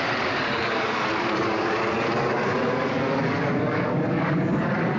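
Steady jet roar of a formation of four Kawasaki T-4 twin-turbofan jets passing overhead, the pitch slowly falling as they go by.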